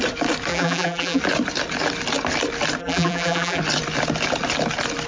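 Wire hand whisk beating cake batter in a plastic bowl, rattling and clicking rapidly and irregularly against the bowl's sides as flour is mixed in.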